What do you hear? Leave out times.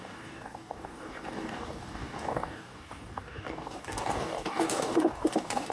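Specialized Stumpjumper mountain bike ridden along a dirt forest singletrack: tyres rolling over dirt and roots, with frequent knocks and rattles from the bike.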